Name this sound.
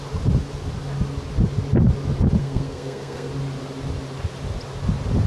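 wind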